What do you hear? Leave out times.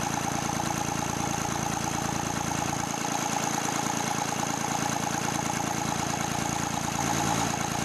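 Carlton stump grinder's engine running steadily just after starting.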